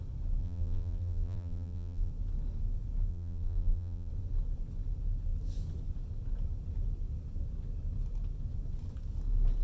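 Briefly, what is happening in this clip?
Passenger train running along the track, heard from inside the carriage at the window: a steady low rumble with a few faint clicks.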